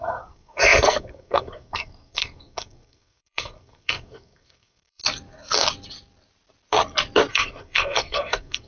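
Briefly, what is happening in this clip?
Close-miked chewing of rice, egg curry and raw leafy greens: clusters of short wet mouth clicks and noises, broken by silent gaps between mouthfuls.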